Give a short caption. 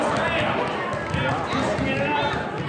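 A basketball dribbled on a gym floor, bouncing in repeated thuds, under a steady mix of people's voices.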